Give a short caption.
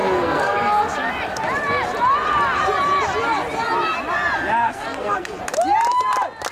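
Many overlapping voices shouting and calling, players on the pitch and people at the side of a women's rugby match.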